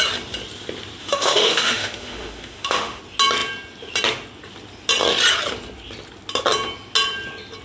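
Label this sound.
stirring spoon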